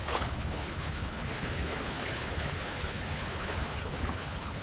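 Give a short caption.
Small sea waves washing and splashing against rocks and pebbles at the shoreline, over a steady low rumble of wind on the microphone.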